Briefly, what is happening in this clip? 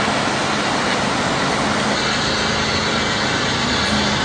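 O gauge model diesel locomotive running on a garden railway.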